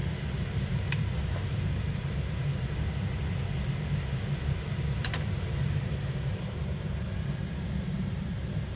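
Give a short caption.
A steady low rumble, over faint sizzling of diced pumpkin and egg frying in a nonstick pan and light clicks of a wooden spatula against the pan.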